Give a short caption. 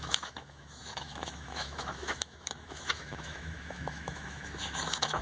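Glossy catalogue pages being handled and turned by hand: irregular paper rustling and crackling with a few sharp snaps of a page.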